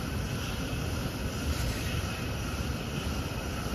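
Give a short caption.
Electric passenger train running past at speed close by: a loud, steady rush of wheels on rail and air that starts suddenly.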